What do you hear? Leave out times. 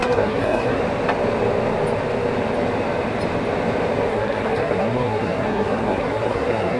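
Combine harvester running steadily while harvesting corn, heard from inside the cab: a constant drone of engine and threshing machinery with a steady hum.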